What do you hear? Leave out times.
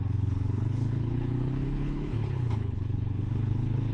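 Honda CB500X's parallel-twin engine running at low revs for most of the first two-thirds.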